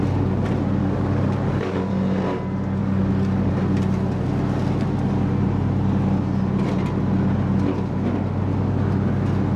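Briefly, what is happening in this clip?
Husqvarna YTH22V46 lawn tractor's V-twin engine running steadily under load with the mower blades engaged, cutting through tall weeds and brush.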